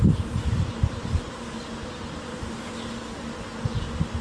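A bee buzzing steadily in a faint, even hum. Low rumbles of wind on the microphone come and go during the first second and a half.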